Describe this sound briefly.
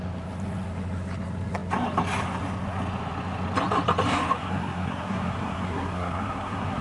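Twin Yamaha 150 four-stroke outboards idling steadily on their first run after the boat sank and the engines were flushed out.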